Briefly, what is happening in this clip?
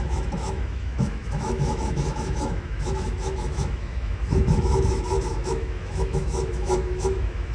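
Faber-Castell pastel pencil scratching across Strathmore charcoal paper in quick, repeated sketching strokes. The strokes come in runs separated by short pauses.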